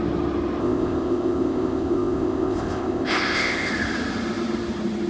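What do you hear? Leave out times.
Toei 10-300R series subway train standing at the platform with a steady electrical hum and low rumble.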